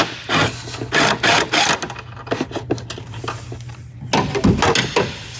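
Metal clicks and rattles of winch cable ring terminals and a nut being handled and fitted at a car battery terminal, in short clusters near the start, around one and a half seconds in and again about four and a half seconds in.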